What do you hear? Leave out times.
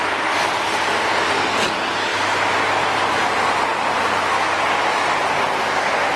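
Kiesel KMC 600 demolition machine's six-cylinder Isuzu turbo-diesel running steadily with a low hum, as its hydraulic telescopic boom shifts slowly.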